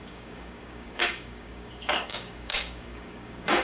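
Small cut wooden parts being set down one by one on a wooden workbench: about five short, sharp knocks, the first about a second in, a quick cluster in the middle and a loud one near the end.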